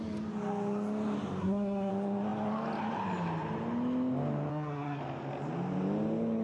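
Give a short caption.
Ford Focus RS Mk1's turbocharged four-cylinder engine revving hard, its pitch repeatedly climbing and dropping through gear changes and corners, with tyres squealing at times.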